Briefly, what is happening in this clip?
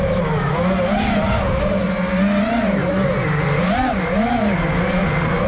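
FPV racing quadcopter's electric motors and propellers whining, the pitch rising and falling quickly with each throttle change as it weaves through trees.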